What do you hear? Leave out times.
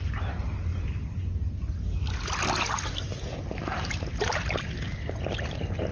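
Shallow river water lapping and trickling over a pebble shore.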